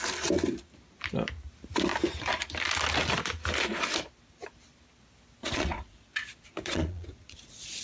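Plastic packaging bags crinkling and shredded paper filler rustling as items are set into a cardboard box, in several bursts with short pauses between them.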